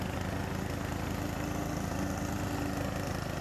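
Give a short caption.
PowerSmart 209cc gas walk-behind mower engine running steadily while being pushed across the lawn.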